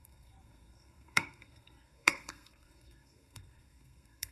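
A steel spoon clinking against a ceramic bowl while turning fish pieces in a thick mustard paste: two sharp clinks a second apart, then a few lighter taps near the end.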